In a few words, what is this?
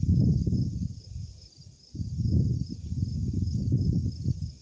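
wind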